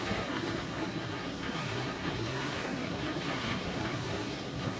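Steady low rumble of heavy machinery running, with a few faint knocks.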